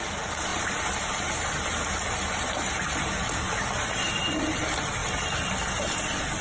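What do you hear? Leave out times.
Rice-flour chekkalu (thin discs of rice-flour dough) deep-frying in hot oil in a kadai, a steady sizzle.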